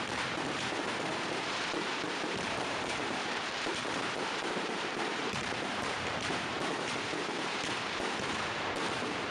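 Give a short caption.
Close-range fireworks display.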